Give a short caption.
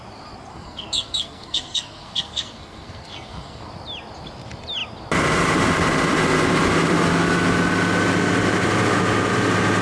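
Small birds chirping in quick repeated series.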